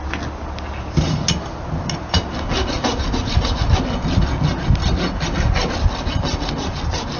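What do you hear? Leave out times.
Farrier's hoof rasp filing a horse's hoof held up on a hoof stand: repeated back-and-forth rasping strokes.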